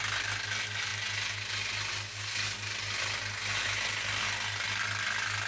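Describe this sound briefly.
Angle grinder with a sanding disc running continuously, the disc rasping against cured spray-foam insulation on a ceiling as it is sanded smooth.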